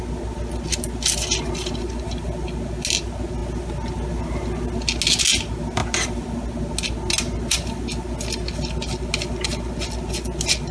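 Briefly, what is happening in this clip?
Scattered light clicks and scrapes of a small hex screwdriver driving bolts into a 3D-printed plastic bearing carriage, with the plastic parts being handled, over a low steady hum.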